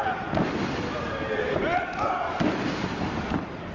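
A few sharp slaps of wrestling strikes, forearms landing on bare skin, the loudest about half a second in and again near three seconds. Shouts and yells come from the wrestlers and crowd around them.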